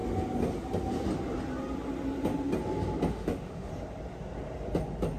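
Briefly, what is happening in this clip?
An electric train passing close by over the tracks, its wheels clicking over the rail joints in a steady run of noise.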